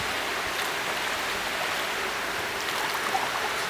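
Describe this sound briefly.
Steady splashing and washing of pool water as a swimmer's arms and legs stroke through it, with small scattered splashes.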